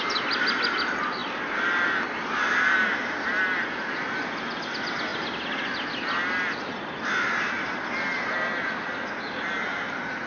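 Crows cawing, a string of short calls about one a second, over steady outdoor background noise.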